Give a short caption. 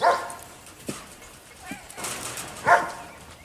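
Cats calling again and again.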